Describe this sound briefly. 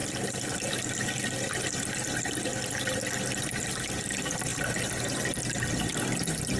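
Aquarium aeration bubbling and trickling steadily: air bubbles rising in the tank and breaking at the water surface, with a fine crackle of popping.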